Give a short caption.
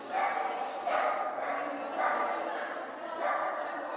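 Dog barking and yipping repeatedly in an echoing hall, each bark trailing off.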